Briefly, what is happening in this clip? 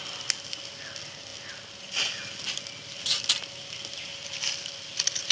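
Wood-and-charcoal fire crackling with irregular sharp pops under marinated chicken cooking on a wire grill rack, with birds chirping in the background.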